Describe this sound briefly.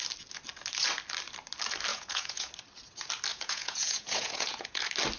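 Pokémon TCG Unified Minds booster pack being torn open by hand.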